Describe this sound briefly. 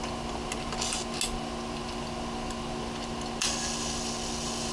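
Polaroid 180 camera's shutter being worked by hand.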